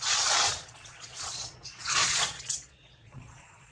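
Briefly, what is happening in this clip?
A macaque biting into and chewing a piece of ripe mango.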